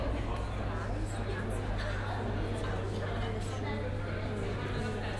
budapest, cafe central, indoor atmo
inside one of the famous traditional cafe places - here the central káveház
international city scapes and social ambiences